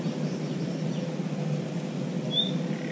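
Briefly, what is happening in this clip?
Woodland ambience: birds chirping now and then over a steady low background noise.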